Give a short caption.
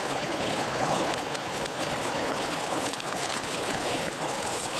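Steady rushing of river water.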